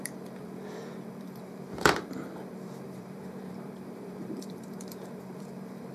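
Small FPV camera and its wiring being handled by hand on a bench, with a few faint clicks and one sharp knock a little under two seconds in, over a steady low hum.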